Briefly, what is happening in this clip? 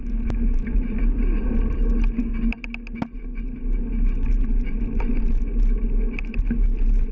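Bicycle rolling over packed snow, picked up by a handlebar-mounted camera.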